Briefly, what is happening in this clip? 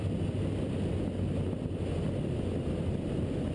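Porsche 911's flat-six engine running at a steady pace under heavy wind and road noise.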